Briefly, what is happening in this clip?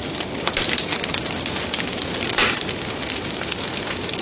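Wood logs burning in a fireplace: a steady hiss of the fire with frequent sharp crackles and pops, and a handful of louder snaps scattered through.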